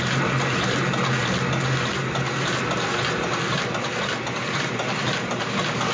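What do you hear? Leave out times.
EFS Pro envelope sealer running: its motor and conveyor belts give a loud, steady hum over a whirring rush, with a faint regular beat.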